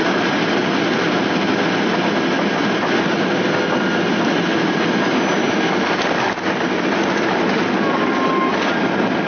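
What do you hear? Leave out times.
Cabin noise of a Boeing 737-800 landing on a wet runway: the steady rumble of its CFM56 engines, wheels and airflow.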